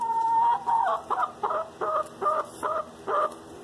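A chicken calling: one drawn-out note, then a run of about eight short clucks at roughly three a second.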